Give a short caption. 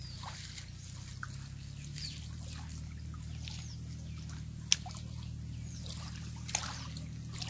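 Small birds chirping: many short, high calls scattered throughout, over a steady low hum.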